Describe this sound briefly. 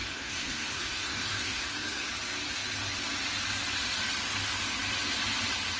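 Hot water spraying steadily from a kitchen faucet's pull-out spray head onto a stainless steel sink basin and down the drain, flushing grease from a clogged drain pipe. A steady low hum runs underneath.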